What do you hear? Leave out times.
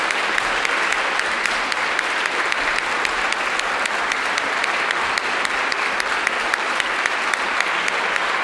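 Concert audience applauding, breaking out at once and running on steadily, with a few brief voices calling out over it.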